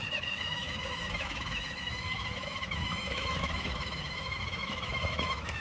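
Small battery-powered RC car's electric motor and gear train whining as it drives. The high whine settles to a steady pitch and starts to drop near the end as the car slows.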